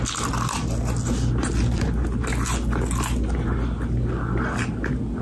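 Close-up crunching bites and chewing of crispy fried food, with the sharpest crunches about half a second in and smaller crunches scattered after, over a steady low hum.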